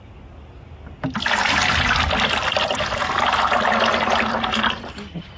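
Thick white paint concentrate pouring from one plastic 5-gallon bucket into another, starting about a second in and stopping about three and a half seconds later.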